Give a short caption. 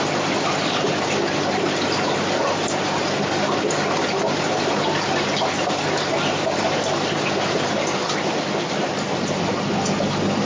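Aquarium water trickling and bubbling steadily.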